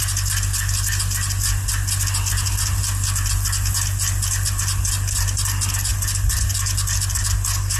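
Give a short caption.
Impact sprinklers on a wheel line irrigation system spraying: a steady, dense, fast ticking with a hiss of water, faint, over a steady low hum.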